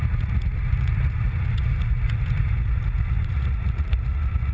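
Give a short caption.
Honda VFR750 motorcycle's V4 engine running at a steady road speed, mixed with heavy wind rumble on the microphone. A faint whine drifts slightly up and down in pitch.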